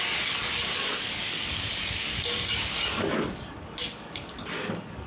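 A steady hiss that cuts off suddenly about three seconds in, followed by a few faint clicks.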